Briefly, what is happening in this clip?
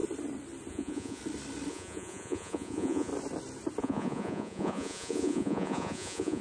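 Karcher K3 electric pressure washer running through its spinning patio-cleaner attachment, water jets blasting across paving slabs as a steady rush of spray that swells and dips.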